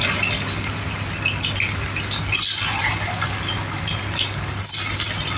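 Marinated chicken pieces deep-frying in hot oil in a kadhai: a faint steady sizzle with scattered crackles, and louder spattering bursts about two and a half seconds in and again about four and a half seconds in.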